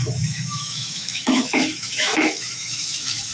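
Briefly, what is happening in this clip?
Spatula stirring dried fish and masala in a frying wok: a faint steady sizzle.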